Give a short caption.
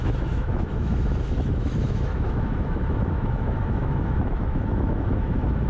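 Wind rushing over the microphone of a bike-mounted camera at racing speed, about 23 mph, a steady rumble mixed with road-bike tyre noise on asphalt.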